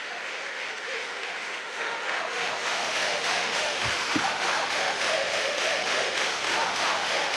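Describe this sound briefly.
A large crowd of deputies applauding in an assembly chamber.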